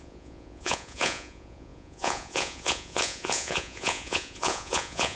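Tarot deck being shuffled by hand: two soft card slaps about half a second in, then a steady run of quick slaps, about four a second.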